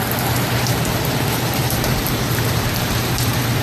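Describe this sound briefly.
Steady rain falling.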